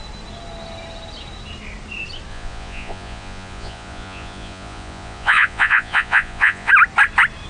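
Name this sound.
turkey call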